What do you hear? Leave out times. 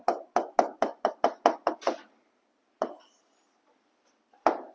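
Pen tip tapping and clicking on an interactive smart board screen while short strokes are drawn.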